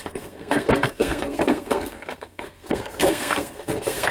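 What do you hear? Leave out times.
A cardboard and plastic action-figure box being opened by hand: scattered clicks, taps and rustles of the packaging.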